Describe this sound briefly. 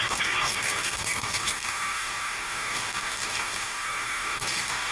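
Socket ratchet on a long extension tightening a spark plug into a Jeep Wrangler's 2.5 L engine.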